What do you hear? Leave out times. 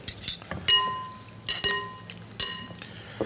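Metal utensils tossing a salad of shredded Brussels sprouts and green beans in a glass bowl. The utensils scrape and clink against the glass.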